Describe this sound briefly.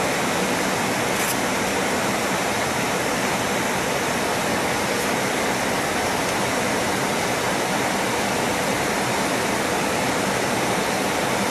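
Steady rushing cabin noise inside an MD-83 airliner climbing after take-off.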